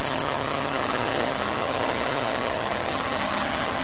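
Boat engine running steadily under way, heard from inside the enclosed cabin of an aluminium boat.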